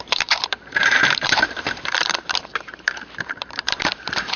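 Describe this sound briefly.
Small hard parts and tools being handled and set down on a wooden workbench: a run of sharp clicks and clatters with some rustling between them.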